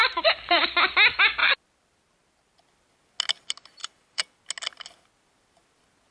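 Laughter for just under two seconds, then cut off sharply. About three seconds in comes a quick series of sharp metallic clicks lasting under two seconds: an air rifle being cocked and a pellet loaded after the shooter forgot to load it.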